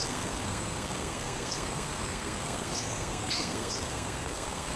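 Forest ambience: a steady, thin, high insect whine over a hiss, with about five short, high chirps at uneven intervals, the loudest about three and a half seconds in.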